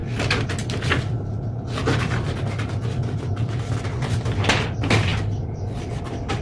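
Pattern paper being handled: faint, irregular rustles and light taps over a low steady hum.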